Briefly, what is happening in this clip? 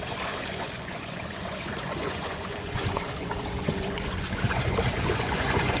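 A wet nylon cast net being handled while the catch is picked out of it, with trickling water and scattered sharp clicks and ticks.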